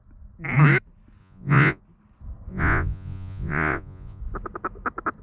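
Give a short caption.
Duck call blown by a hunter: a run of quacks and fast raspy chuckles with short breaks between them, working circling pintails toward the decoys.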